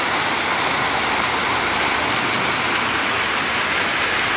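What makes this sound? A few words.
concrete chute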